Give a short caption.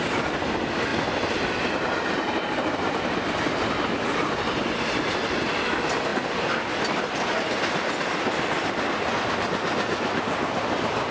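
Double-stack intermodal well cars loaded with shipping containers rolling past: a steady, loud rumble of steel wheels on the rail, with repeated clicks as the wheels cross the rail joints.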